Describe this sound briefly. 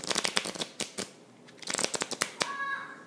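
Deck of playing cards riffled along its edge with the thumb, in three quick runs of flicking clicks.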